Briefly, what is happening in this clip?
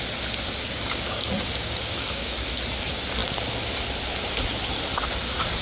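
Heavy rain falling steadily, with scattered single drops ticking close by.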